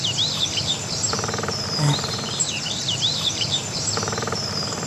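Woodland ambience: small birds chirping in quick high runs, with a short buzzing trill twice, over a faint steady hiss.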